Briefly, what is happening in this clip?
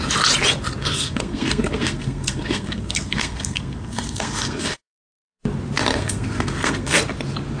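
Close-miked biting and chewing of juicy cherry plums: repeated short wet smacks and squelches of teeth through plum skin and flesh.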